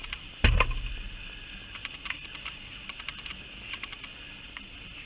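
A wallaby feeding on a scrap on gravel: irregular light clicks and crunches, with one louder thump about half a second in.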